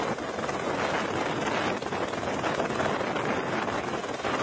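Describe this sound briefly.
Light helicopter hovering close by, a steady loud rush of rotor and engine noise with its rotor wash buffeting the microphone.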